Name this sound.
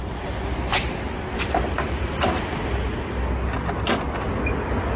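knocks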